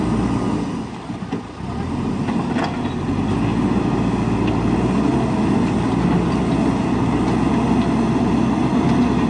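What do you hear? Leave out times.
JCB backhoe loader's diesel engine running steadily as the machine works its front bucket in a flooded river, over the rush of fast-flowing water.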